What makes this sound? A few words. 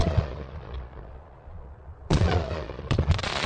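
fireworks cake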